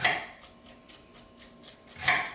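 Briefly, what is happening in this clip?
Knife chopping food on a wooden cutting board.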